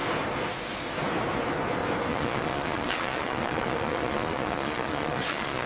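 Heavy factory machinery running steadily: a dense mechanical noise with a faint hum, broken by three short sharp bursts at roughly even intervals.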